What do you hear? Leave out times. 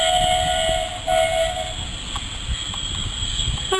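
Steam locomotive whistle blowing a long, steady blast.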